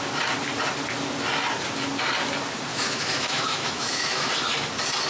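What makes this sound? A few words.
wood carving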